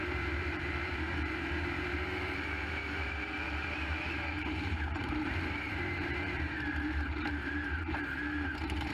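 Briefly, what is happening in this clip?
V8 crate engine of a dirt late model race car, heard from inside the cockpit running hard at race speed. The engine note is loud and steady.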